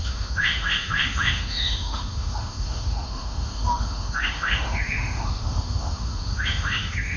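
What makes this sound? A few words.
bird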